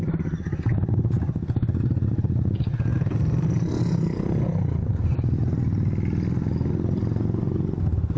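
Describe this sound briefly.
Motorcycle engine running steadily.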